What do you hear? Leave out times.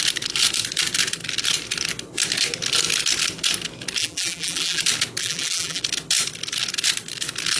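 Plastic 3x3 Rubik's cube being turned fast by hand.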